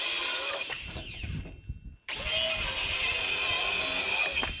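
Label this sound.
power saw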